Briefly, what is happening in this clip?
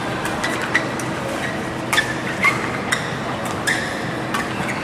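Badminton rackets striking the shuttlecock back and forth in a fast doubles rally: a string of sharp, irregularly spaced hits.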